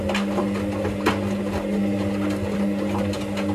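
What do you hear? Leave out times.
A laundry machine's electric motor running with a steady hum, with a few sharp clicks scattered through it.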